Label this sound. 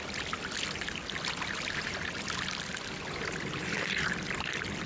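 trickling water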